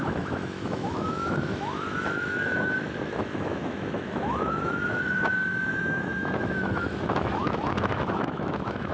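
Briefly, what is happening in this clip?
Road noise from riding a motor scooter in traffic: steady wind and engine sound.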